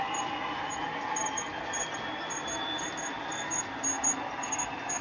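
OO gauge model diesel locomotive running along the track hauling a rake of freight wagons: a faint motor whine under rapid light clicking of the wheels over the rail joints.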